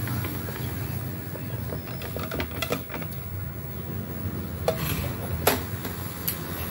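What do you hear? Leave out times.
A screwdriver working screws out of the plastic housing of a JBL portable speaker.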